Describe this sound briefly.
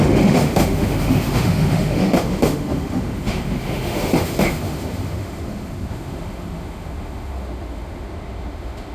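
Regional passenger train running past close by.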